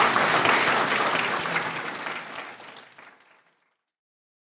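Audience applauding: many hands clapping together, fading out about three and a half seconds in.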